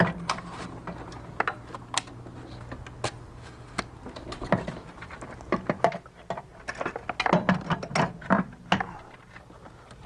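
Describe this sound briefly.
Irregular knocks, clicks and clunks from a BMW E46 DSC hydraulic unit and its mounting bracket being handled and fitted into place in the engine bay, over a steady low hum.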